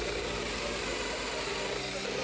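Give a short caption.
Ryobi cordless drill running steadily under load, driving a hole saw down through a wooden board, the teeth grinding through the wood.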